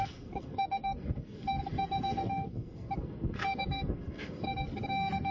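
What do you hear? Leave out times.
Minelab Equinox metal detector sounding a mid-pitched target tone in repeated short and longer beeps as the coil is swept over a buried target reading 19 on its screen. Wind buffets the microphone throughout.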